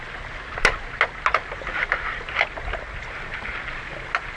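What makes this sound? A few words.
siren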